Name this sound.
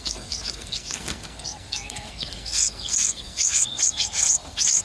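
nestling birds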